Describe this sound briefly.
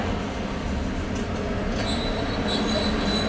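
Two hydraulic excavators, one a John Deere, running under load as they tear apart a steel-framed building, with short high metal squeals and screeches of steel being bent and scraped. Three crashes of falling debris come through.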